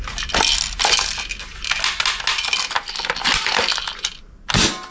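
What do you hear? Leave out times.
Hard plastic toy rifle being picked up and handled: a string of sharp clicks, knocks and rattles of plastic parts.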